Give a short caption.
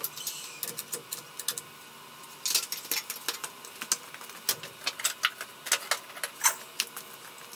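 Irregular clicks, rattles and knocks of carpentry on a wooden roof-truss frame.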